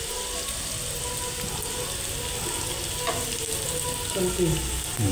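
Onions, green chillies and spices frying in oil in a pan, a steady sizzle.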